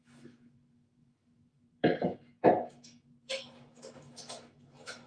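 Lavender stems in a container being handled and set in place on a sink ledge: two short, louder knocks or handling sounds about one and a half and two and a half seconds in, then rustling and light clicks.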